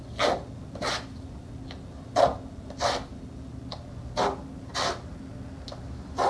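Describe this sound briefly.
A person breathing close to the microphone, steady and rather fast.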